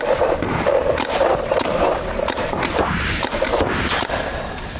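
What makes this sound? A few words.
paintball marker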